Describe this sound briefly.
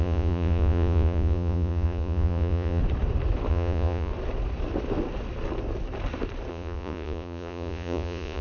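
A vehicle engine running with a steady low rumble, with wind buffeting the microphone.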